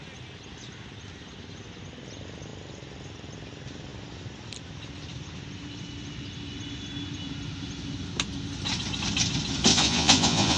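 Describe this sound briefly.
A passenger train behind a diesel locomotive approaches as a faint rumble that builds slowly.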